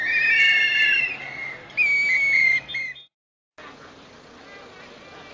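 Several whistles blown by protesters in a crowd: loud, shrill, overlapping blasts, one of them trilling, over crowd noise. They cut off suddenly a little over two and a half seconds in, and after a short gap there is quieter crowd hubbub.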